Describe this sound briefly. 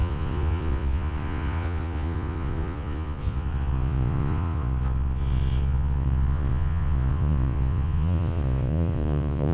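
Motorcycle engine running with wind and wet-road noise on the rider's camera while riding in traffic, with a few short horn beeps.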